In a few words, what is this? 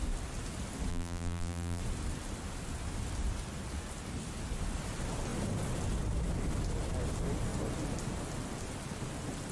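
thunderstorm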